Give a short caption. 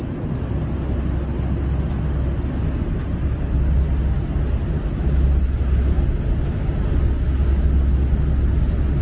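Tourist river boat's engine running under way with a steady low rumble, heard from the open upper deck with wind rushing over the microphone.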